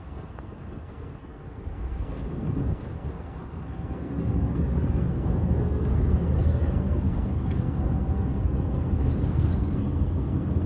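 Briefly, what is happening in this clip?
Daewoo FX116 intercity bus engine running under way, heard from inside the passenger cabin.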